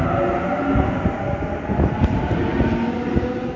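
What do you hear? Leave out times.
Sydney Trains Waratah B-set double-deck electric train accelerating away from the platform, its traction motors giving a whine that rises steadily in pitch over the rumble of the wheels.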